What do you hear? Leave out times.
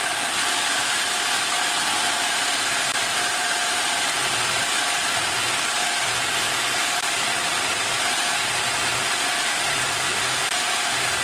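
Homemade electric coconut grater running: the motor-driven grating blade spins and rasps against a half coconut pressed onto it, a steady whirring with a grinding rasp.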